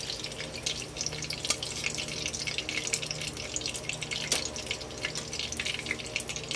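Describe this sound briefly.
Hot oil sizzling and crackling in a nonstick frying pan as tuna-egg patties fry.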